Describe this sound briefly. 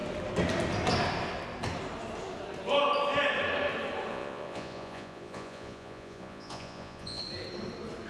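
Futsal ball being kicked and bouncing on a wooden sports-hall floor, with repeated sharp thuds, players shouting and short high squeaks of shoes on the floor, all echoing in a large hall.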